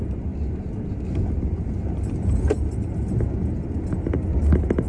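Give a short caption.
Off-road vehicle driving slowly along a rough gravel forest track: a steady low rumble of engine and tyres.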